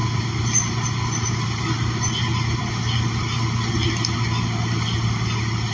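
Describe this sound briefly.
Interior of a New Flyer XN40 city bus under way: its Cummins Westport L9N natural-gas engine and Allison automatic transmission give a steady low drone under road noise.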